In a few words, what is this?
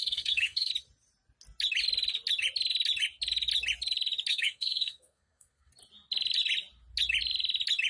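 prenjak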